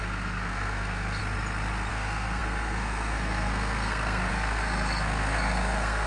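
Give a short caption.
New Holland Ford 7740 tractor's diesel engine running steadily while it pulls a four-furrow plough.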